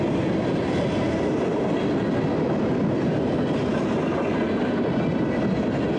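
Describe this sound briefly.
Freight train's tank cars and covered hoppers rolling past: steel wheels clacking and rumbling on the rails, loud and steady, with faint thin high tones ringing above the rumble.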